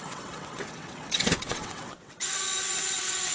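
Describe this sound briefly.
Cordless drill boring a row of holes through thin aluminum sheet.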